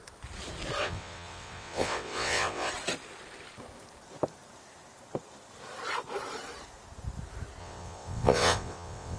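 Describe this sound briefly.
Cleaver cutting raw beef on a wooden cutting board: rough slicing and scraping through the meat, with the blade knocking sharply on the board about half a dozen times.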